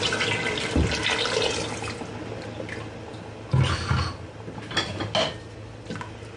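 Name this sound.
pouring water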